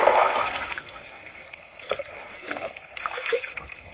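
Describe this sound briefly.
Water sloshing and splashing as a plastic bucket is dipped into a shallow creek and rinsed out.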